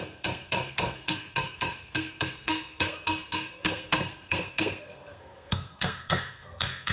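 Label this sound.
hammer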